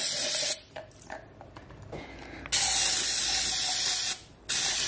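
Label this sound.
aerosol spray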